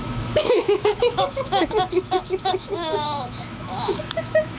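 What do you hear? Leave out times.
Infant girl laughing: a high squeal.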